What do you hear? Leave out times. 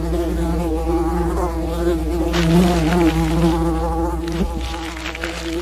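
A fly buzzing steadily with a wavering pitch.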